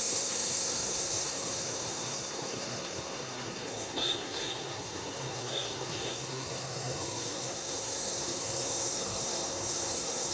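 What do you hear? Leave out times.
Outdoor ambience: a steady high hiss that swells and fades, over a faint low hum.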